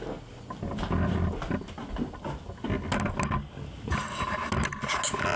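Handling noise from a handheld camera being picked up and carried: rubbing and rustling on the microphone, with several sharp knocks in the second half.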